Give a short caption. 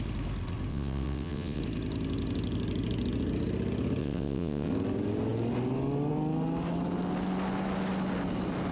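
2006 Suzuki GSX-R 750's inline-four engine running, heard from the rider's seat.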